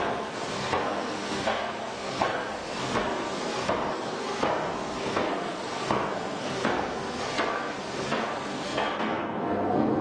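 C41-2000kg pneumatic forging hammer striking a glowing hot workpiece in a steady rhythm, about four blows every three seconds. The blows stop about eight and a half seconds in, leaving a steady machinery noise.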